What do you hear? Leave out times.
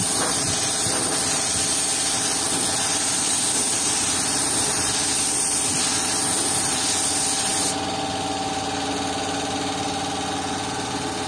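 Gravity-feed paint spray gun spraying black paint onto a motorcycle fuel tank.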